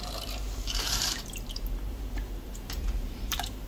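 A fishing lure let go by hand into a pail of water: a short, faint splash about a second in, then a few scattered drips and light clicks.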